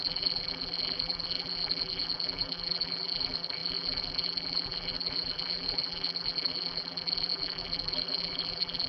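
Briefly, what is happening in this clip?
Steady night chorus of insects: several high, rapidly pulsing trills layered over microphone hiss.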